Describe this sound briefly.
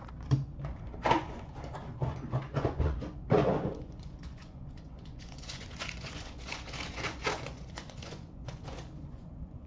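Plastic shrink-wrap and cardboard packaging of a sealed hockey card box being peeled, torn and crinkled open by hand, with irregular crinkles, rips and taps.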